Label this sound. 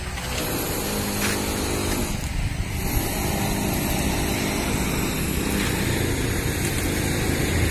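vehicle engine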